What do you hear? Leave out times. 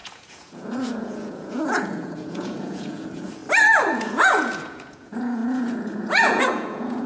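Three-week-old Doberman puppies growling and yipping in a litter.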